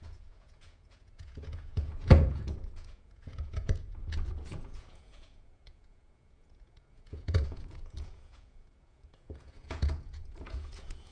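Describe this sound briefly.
Carving knife cutting into hard black locust (Robinia) wood.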